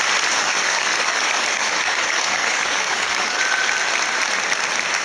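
A large audience clapping steadily: sustained applause from a hall full of people.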